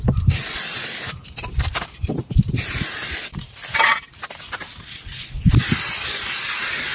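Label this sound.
spray can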